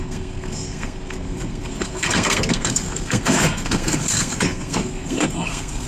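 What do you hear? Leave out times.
Scattered clicks and knocks of plastic dashboard trim being handled and tugged at as the lower dash panel is worked loose.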